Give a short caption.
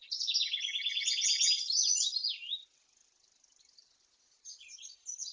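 A small songbird singing.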